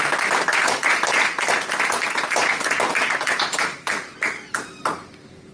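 A small audience clapping: dense applause that thins out to a few scattered claps and stops about four and a half seconds in.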